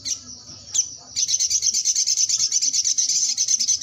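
Caged sogok ontong songbird singing: a quieter high trill, two sharp clicks, then from about a second and a half in a loud, very rapid, high chattering trill.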